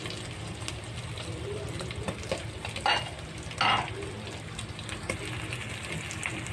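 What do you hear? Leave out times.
Minced longganisa sausage with garlic and onion sizzling and crackling in hot oil in a metal wok.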